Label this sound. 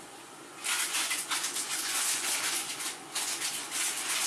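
plastic bag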